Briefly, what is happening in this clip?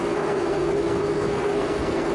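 Jet airliner engines of a Boeing 777 running steadily as it taxis onto the runway: a loud, even roar with a constant low hum.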